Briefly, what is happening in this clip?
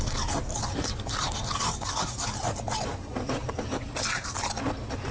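Close-miked metal spoon scraping through a block of soft, flavoured freezer frost, a dense crisp crackling that goes on without a break, with mouthfuls of the frost being bitten and crunched.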